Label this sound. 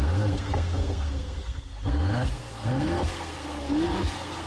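car engine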